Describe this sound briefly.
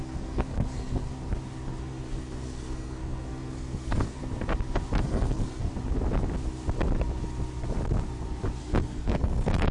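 Motorboat engine running steadily at speed while towing, with wind buffeting the microphone.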